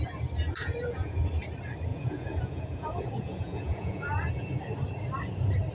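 Carriage noise inside a Lahore Orange Line metro train: a steady low rumble of the train running, with a faint steady high whine over it.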